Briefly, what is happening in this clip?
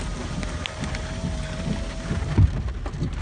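Storm rain and hail drumming on a truck's roof and windshield, heard from inside the cab as a steady low rumble.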